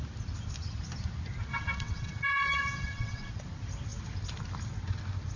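A single short vehicle-horn toot about two seconds in, over a steady low rumble of background noise.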